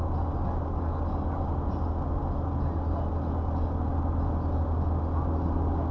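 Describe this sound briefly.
Engine and tyre noise inside a vehicle's cabin at highway speed.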